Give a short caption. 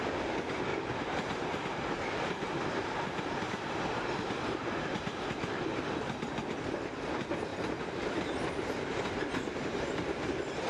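Freight train wagons rolling past at speed, a steady rumble of steel wheels on rail with a clickety-clack over the rail joints.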